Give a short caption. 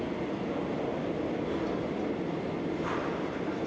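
Seoul Metro 2000-series subway car running through a tunnel, heard from inside the car: steady running noise of wheels on rails.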